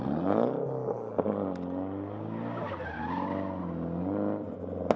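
Nissan Silvia S14 drift car's SR20 engine revving up and down as the car drifts, with tyres squealing. Two sharp exhaust backfires crack out, one about one and a half seconds in and a louder one near the end.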